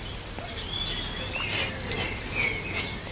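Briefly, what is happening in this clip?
Small songbirds singing.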